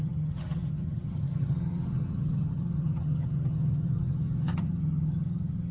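Vehicle engine idling with a low, steady rumble, with a couple of faint clicks over it.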